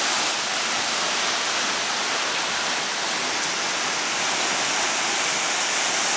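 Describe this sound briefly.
Waterfall pouring from a cliff into a plunge pool.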